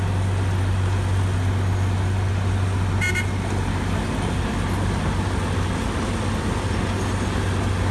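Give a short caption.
Cold milling machine (asphalt road planer) running steadily, its diesel engine droning under load while it mills the pavement and conveys the millings into a dump truck.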